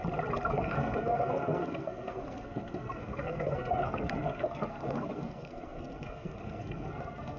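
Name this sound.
scuba bubbles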